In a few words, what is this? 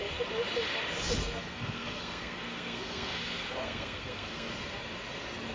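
jet engine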